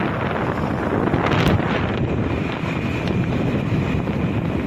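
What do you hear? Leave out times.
Steady wind rushing over the microphone from a vehicle moving along a highway, with road and engine noise underneath.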